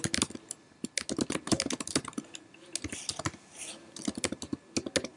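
Typing on a computer keyboard: quick runs of irregular key clicks with short pauses between them, as a short line of text is typed.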